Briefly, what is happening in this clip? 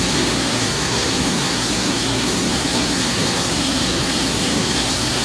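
A CNC vertical mill's flood coolant sprays steadily while the spindle runs a finishing end mill around the inside bore of a 416 stainless steel recoil lug. It is an even hiss with a faint low machine hum under it.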